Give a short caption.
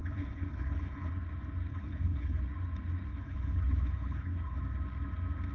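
Golf cart driving along a paved road, heard from a camera mounted on the cart: a heavy, steady low rumble of wind on the microphone and the moving cart, with a faint steady whine from the cart's drive.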